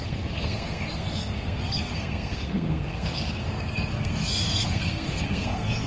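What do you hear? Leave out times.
Evening outdoor ambience.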